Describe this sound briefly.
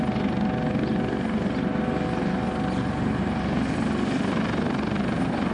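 Airbus AS365 N3 Dauphin 2 helicopter flying close by, its twin turbine engines and rotors running with a steady high whine and steady blade tones, growing gradually louder.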